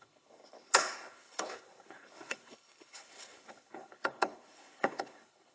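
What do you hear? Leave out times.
Scattered plastic clicks and knocks as push-pin rivets are pressed in at the centre and pulled out of a Honda Gold Wing's plastic side cover.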